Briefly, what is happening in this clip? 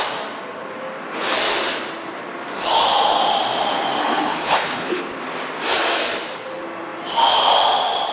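Deep, forced kata breathing from a karateka performing Tensho.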